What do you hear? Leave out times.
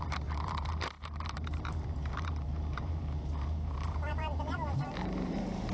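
A vehicle's engine idles with a steady low hum.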